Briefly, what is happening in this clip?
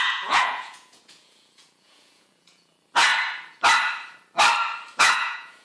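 A dog barking playfully in sharp, loud single barks: a quick pair.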